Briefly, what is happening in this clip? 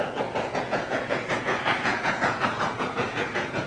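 A 1917 Baldwin 2-8-0 steam locomotive working along the line toward the listener, its exhaust chuffing in a quick, even beat. The sound grows steadily louder as it approaches.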